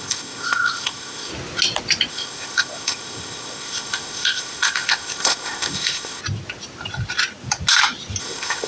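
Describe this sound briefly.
Irregular faint clicks and taps of small plastic toy-train parts being handled and fitted together: blue wheelsets pressed into the black chassis of a Gordon tender and the tender body snapped on.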